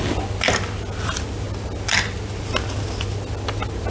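A plastic draw ball being opened and its paper name slip pulled out and unrolled: a few short crisp clicks and rustles, the two loudest about half a second in and about two seconds in.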